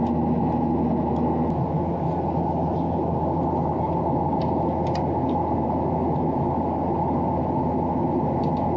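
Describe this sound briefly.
Steady jet airliner cabin noise, a constant low rush from the engines and airflow.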